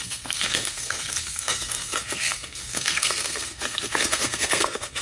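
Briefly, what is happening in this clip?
Small seasoning packets, Goya ham-flavored concentrate and chicken bouillon, being torn open and crinkled by hand: faint irregular crackling with a few louder rips.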